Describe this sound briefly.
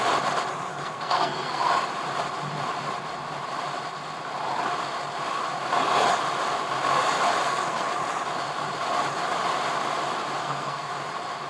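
Car driving along a highway.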